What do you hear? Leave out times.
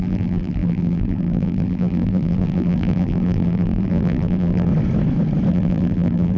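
Wind buffeting the microphone of a mountain bike's action camera, mixed with the rumble of knobby tyres rolling over a gravel track.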